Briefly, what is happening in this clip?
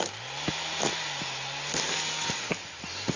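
Hoe blade chopping into forest-floor turf, roots and soil, digging a mineral firebreak strip.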